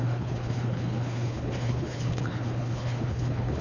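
Pencil writing numbers on lined paper: faint scratching strokes, over a steady low hum.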